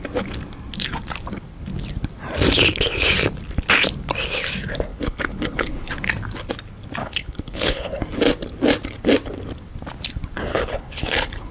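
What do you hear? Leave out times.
Close-miked eating sounds: crisp, crunchy bites into corn on the cob coated in sauce, with chewing and wet mouth sounds between them.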